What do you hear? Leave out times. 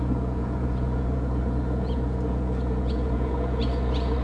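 A steady, low engine drone that holds one pitch throughout, with small birds chirping now and then.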